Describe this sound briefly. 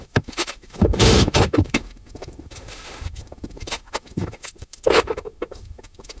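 Drill boring a hole through the car body's sheet metal for a seat-belt eye-bolt mount, run in short, irregular bursts with pauses between.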